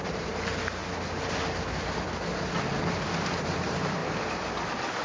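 Small boat's outboard motor idling steadily, under wind on the microphone and the chop of water around the boat.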